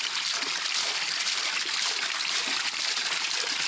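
Water pouring steadily from an overhead pipe into a nearly full plastic barrel fish tank, churning the surface. A hand splashes in the water: the tank is overflowing and water is being scooped out.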